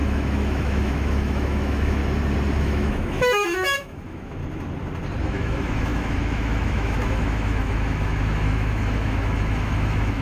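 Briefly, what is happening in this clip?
A road vehicle driving, with a steady engine note and road and wind noise.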